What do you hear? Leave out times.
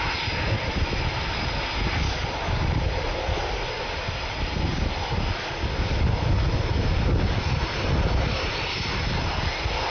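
Eurofighter Typhoon jet engines (twin EJ200 turbofans) running at taxi power as the fighter taxis onto the runway.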